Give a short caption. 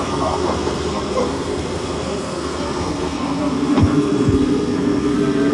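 Steady roar of a Boeing 777-200LR airliner cabin in flight, heard inside the lavatory.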